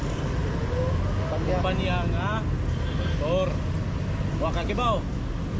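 Steady street traffic rumble, with a voice talking in a few short phrases through the middle.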